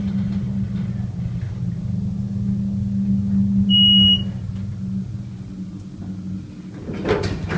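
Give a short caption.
A 1988 Otis Series 1 hydraulic elevator's pump motor running with a steady low hum as the car rises.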